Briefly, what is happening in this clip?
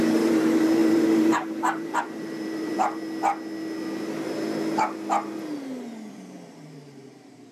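Vacuum cleaner switched on.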